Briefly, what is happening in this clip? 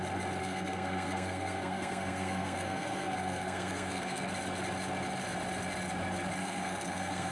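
A tractor-drawn disc mower-conditioner running steadily as it cuts grass.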